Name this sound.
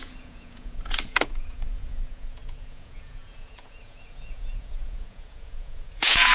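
rifle gunshot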